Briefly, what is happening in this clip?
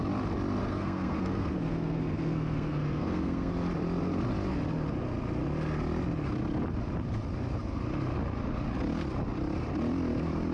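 Dirt bike engine running hard on a trail ride, its note rising and falling continually with the throttle and gear changes.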